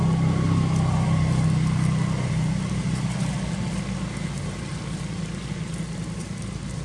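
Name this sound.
vehicle engine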